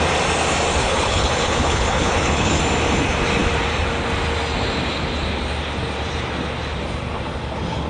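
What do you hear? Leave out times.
Diesel locomotives hauling a passenger train past at a distance: a steady engine drone with a high, even whine.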